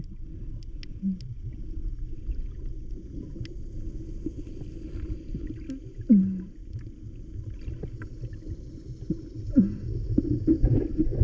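Muffled underwater sound from a camera held just below the surface: water moving around the camera, with scattered faint ticks and a few short falling low tones, the loudest about six seconds in.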